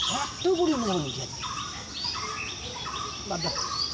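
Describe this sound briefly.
Outdoor ambience of birds chirping over a steady high insect drone.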